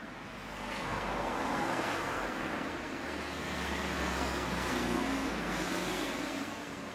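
Road traffic passing: tyre and engine noise swells as one vehicle goes by about one and a half seconds in, then a small van goes by about four and a half seconds in, its engine hum the loudest part.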